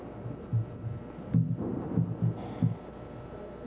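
Bare feet thudding and stamping on a hardwood gym floor during a karate kata: a quick run of five or six low thuds in the middle, over a steady low hum.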